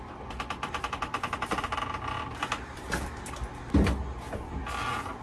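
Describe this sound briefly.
An RV's entry door and screen door creaking as they are opened.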